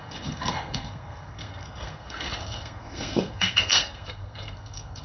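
Loose steel bolts clinking and jingling as they are gathered by hand and set into an engine's crankcase cover: scattered metallic clicks, loudest about three and a half seconds in.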